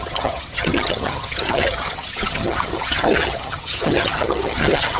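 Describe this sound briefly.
Bare feet splashing and sloshing through shallow water and mud, step after step.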